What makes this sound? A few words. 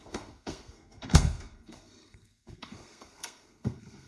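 footsteps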